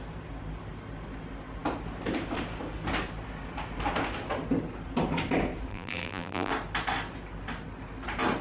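Irregular light knocks and clicks, a dozen or so, the loudest about halfway through: furniture being handled and moved about, with an arc floor lamp being repositioned and switched on.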